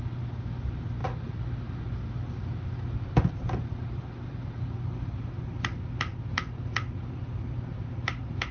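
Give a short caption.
Knife slicing strawberries on a plastic cutting board.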